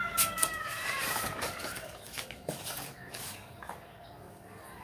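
Paper workbook pages being turned and handled by hand, with soft rustles and a few light clicks. At the start a high, drawn-out call of unknown source lasts about two seconds, slowly falling in pitch.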